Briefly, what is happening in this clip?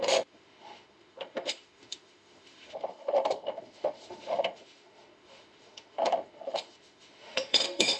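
Socket ratchet clicking as bolts on a car's transmission underside are turned.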